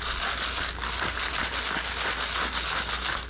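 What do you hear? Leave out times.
Hand-twisted pepper mill grinding black peppercorns.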